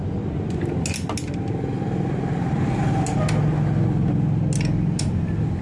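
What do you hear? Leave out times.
Scattered metal clinks of a spanner working a nut on a motorcycle starter motor, over a steady background hum.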